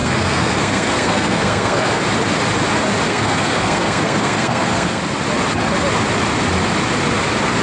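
River in flood, a fast brown torrent rushing past: a loud, steady rush of water, with two small knocks about halfway through.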